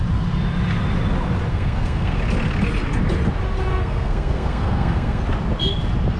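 Heavy city traffic heard from a moving two-wheeler: a steady low rumble of engines and road noise, with a short vehicle horn toot about five and a half seconds in.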